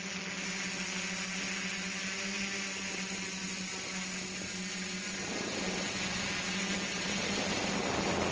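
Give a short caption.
Motors and propellers of a small remote-controlled aircraft, heard from its own onboard camera: a steady hum with a constant high whine.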